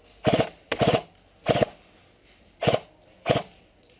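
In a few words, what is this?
airsoft gun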